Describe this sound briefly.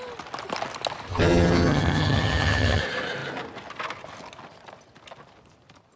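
Hoofbeats clattering.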